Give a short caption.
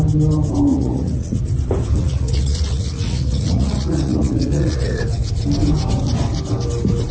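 Hands rubbing together and fingers moving close to the microphone, making a dense, crisp crackle of skin on skin.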